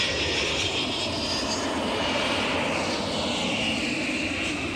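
Jet aircraft engine noise: a steady rush with a high whine that drifts down and back up in pitch.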